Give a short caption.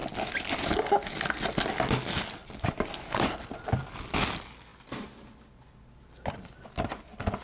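Plastic shrink-wrap being torn and crinkled off a cardboard trading-card box, an irregular crackle.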